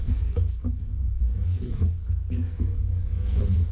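Polyethylene drop pipe being hauled up out of a steel well casing, giving a few short knocks as it rubs the casing, over a steady heavy low rumble.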